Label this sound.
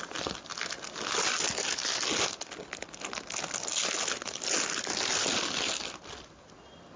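plastic bag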